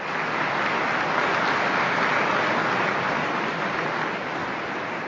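A large audience applauding. The clapping swells about half a second in and slowly dies away near the end.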